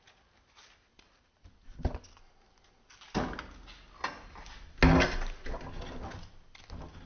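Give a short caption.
Metal brackets of a universal mobile-base kit clinking and clattering as they are handled and set against a wooden board, in irregular bursts with a few ringing clinks.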